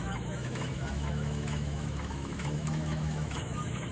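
Steady low motor hum, with people talking over it.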